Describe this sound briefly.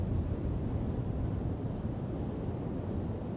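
Ocean surf washing in and breaking, with wind buffeting the microphone.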